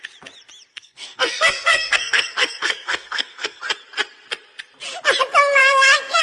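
A person laughing off camera in a fast run of short, high-pitched bursts, about four a second, ending in a longer wavering squeal near the end.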